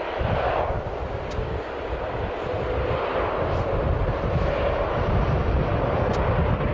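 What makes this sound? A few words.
jet airliner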